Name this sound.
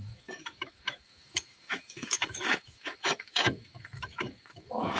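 hand tools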